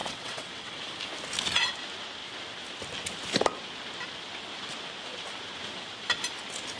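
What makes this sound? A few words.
concrete rubble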